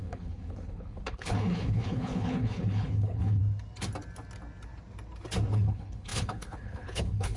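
Starter of a 1991 Chevy OBS pickup trying to turn the engine over on a nearly dead battery. It drags weakly for about two seconds, then makes a shorter try and a few clicks.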